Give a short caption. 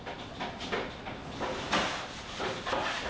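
Busy restaurant kitchen clatter: irregular knocks and clanks of pans, trays and utensils over a steady background of kitchen noise.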